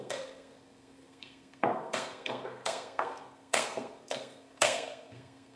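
Wooden chess pieces being set down on a wooden board, with presses of the chess clock's buttons, in fast blitz play: a quick run of sharp knocks and clacks, about ten in three seconds, after a couple at the start.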